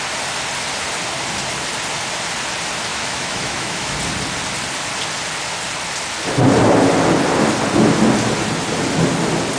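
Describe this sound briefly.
Thunderstorm: steady rain with thunder.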